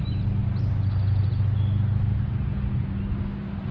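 Steady low hum of a boat motor running, with a few faint bird chirps.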